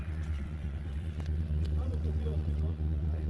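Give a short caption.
Motorcycle engine idling steadily, with faint distant voices over it.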